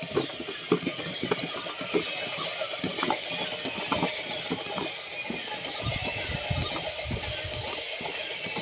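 Battery-powered walking gorilla toy's motor and plastic gearbox ticking and rattling in a steady run of irregular clicks as it walks across wooden boards. A low rumble joins in for about two seconds past the middle.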